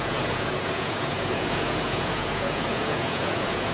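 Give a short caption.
Laser cutting machine cutting steel plate into saw blade blanks: a steady hiss with a faint steady whine underneath.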